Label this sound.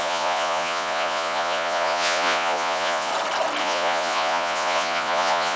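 fountain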